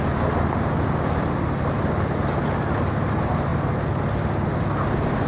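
Steady low drone of a boat's engine, over constant wind and water noise.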